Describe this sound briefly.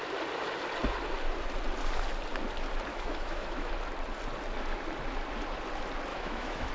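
A river flowing with a steady rushing sound.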